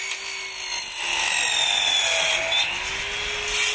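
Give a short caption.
Sliding mitre saw with an Irwin blade.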